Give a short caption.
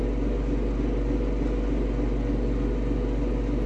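Steady background hum with a few constant low tones and no other events: room noise from a running appliance or fan.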